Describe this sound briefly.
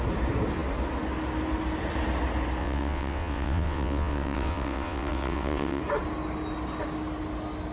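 Steady rumble of distant traffic, with a faint steady hum running under it.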